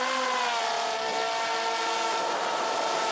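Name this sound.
drone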